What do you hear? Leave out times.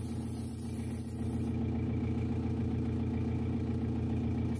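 Airbrush spraying paint in repeated hissing bursts, about five.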